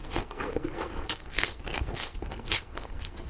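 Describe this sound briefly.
Close-miked crunching and chewing of crisp raw bitter melon slices: many sharp, crackly bites and chews in quick, irregular succession.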